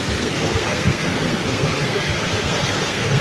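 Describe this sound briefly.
Muddy floodwater rushing and pouring over a concrete channel edge in a steady, unbroken rush.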